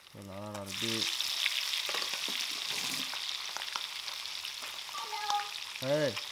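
A piece of coated fish lowered with tongs into a pan of hot oil. About a second and a half in the oil breaks into loud, steady sizzling, which goes on as it fries alongside two other fish. Now and then the tongs click on the pan.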